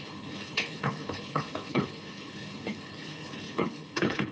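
Minced beef with onions frying in a non-stick pan with a steady sizzle, while a wooden spatula stirs it and knocks against the pan: a run of knocks from about a half to one and a half seconds in, and another near three and a half seconds in.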